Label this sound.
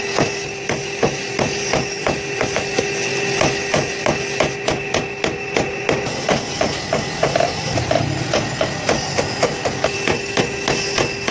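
hammer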